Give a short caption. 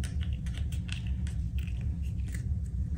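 Irregular small clicks and crackles of things being handled, over a steady low hum.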